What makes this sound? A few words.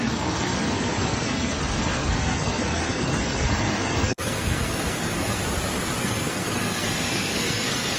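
waterfall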